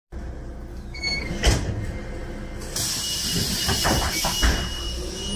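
City bus's engine running, with a sharp knock a little under two seconds in, then a long hiss of compressed air from the bus's pneumatics starting suddenly about three seconds in.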